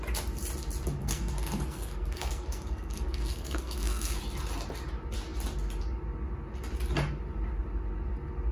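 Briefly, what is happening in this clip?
Baseball trading cards being handled and flipped through by hand.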